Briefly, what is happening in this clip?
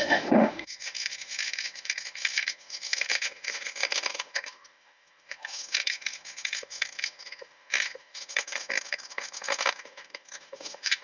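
Scissors cutting through pattern paper.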